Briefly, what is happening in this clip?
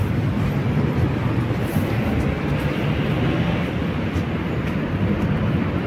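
Steady low rumble of street traffic.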